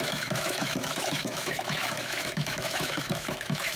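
A utensil stirring a liquid mix in a plastic pitcher to dissolve added sugar. It knocks and scrapes against the pitcher's sides about three or four times a second, with the liquid swishing.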